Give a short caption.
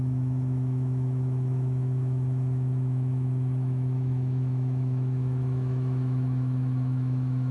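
Steady low drone of an aircraft's engines heard inside the cabin during the climb after takeoff, a loud even hum with a couple of higher overtones.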